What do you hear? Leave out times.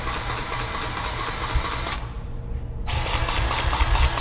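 Cordless grease gun running, pumping grease with a fast, even clicking through a bearing packer into a Polaris Ranger wheel bearing.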